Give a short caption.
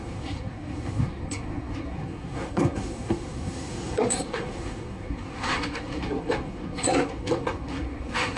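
Irregular knocks, clunks and clattering of objects being handled and set down.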